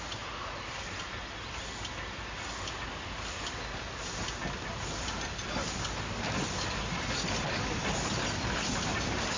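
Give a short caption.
Narrow-gauge steam locomotive approaching and passing close by.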